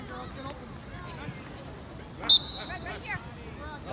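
A referee's whistle blown once, a short high blast about two and a half seconds in, over faint distant voices from the field and sideline.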